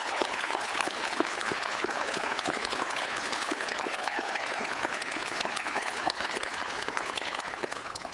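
Audience applauding after a taiko drum piece, with a cheer right at the start and another about halfway through. The clapping dies away near the end.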